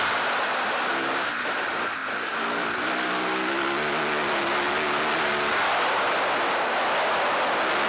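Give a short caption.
Rally motorcycle engine at speed, its pitch climbing and falling again and again as the rider accelerates, shifts and eases off.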